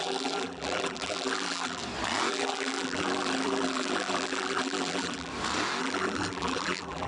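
Mega truck's engine revving hard at high rpm through a mud bog pit. Several times its pitch drops sharply and climbs back as the throttle is lifted and reapplied.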